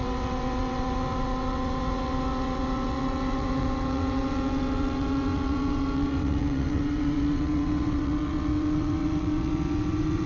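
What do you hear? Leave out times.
Sport motorcycle engine pulling steadily as the bike rides at highway speed, its pitch climbing slowly as it gathers speed.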